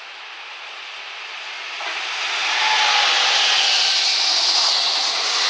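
A train passing close: BB 75000 diesel locomotive BB 75403 hauling the Z 23500 double-deck electric unit Z 23503. The rushing wheel-and-air noise swells and is loudest from about two and a half seconds in, then falls away sharply as the last car clears near the end.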